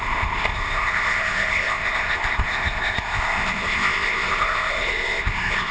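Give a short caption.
Yamaha TZ250 two-stroke racing engine of a superkart at full race pace, heard on board, its pitch climbing and dropping again and again as it accelerates and slows, over steady wind noise.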